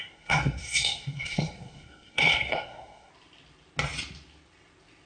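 Metal kitchenware clattering: a non-stick tawa knocked into place on the stove and a ladle clinking against a steel batter pot. There are several sharp knocks and clinks, some with a brief ring, then one more about three and a half seconds in.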